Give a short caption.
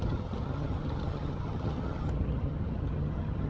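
Steady rumble of a car driving on the open road, heard from inside the cabin: engine and tyre noise, strongest in the low end.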